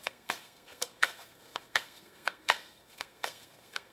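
Tarot deck being shuffled by hand: a steady run of short card slaps, about four a second.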